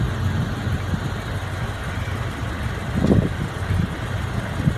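Off-road pickup truck's engine running under load as it climbs a steep loose-dirt hill, wheels spinning and throwing dust, with a brief louder surge about three seconds in.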